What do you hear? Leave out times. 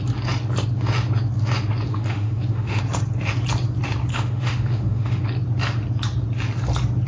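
Close-miked chewing of rice and curry eaten by hand, with many wet mouth clicks and smacks.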